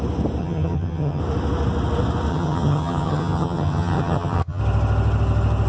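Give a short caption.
Old Chevrolet square-body dually pickup's engine running.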